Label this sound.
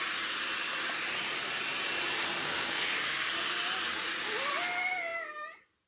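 hair dryer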